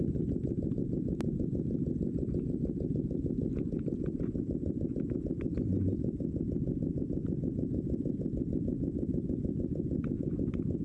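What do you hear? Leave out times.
A small engine running steadily at an even speed: a constant low rumble that does not change.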